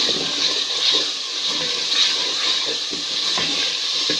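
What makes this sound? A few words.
frying food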